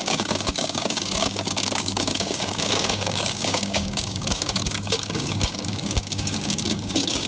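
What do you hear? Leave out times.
Industrial shredder or crusher running under load, with a steady low hum under dense, continuous crackling and snapping as material is crushed.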